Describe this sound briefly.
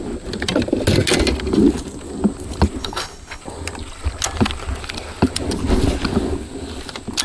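Fishing gear being handled in a plastic kayak: rods and baitcasting reels knocking and scraping against the hull, with scattered sharp clicks.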